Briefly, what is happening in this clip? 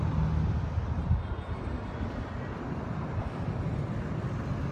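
Road traffic at an intersection, cars and trucks passing.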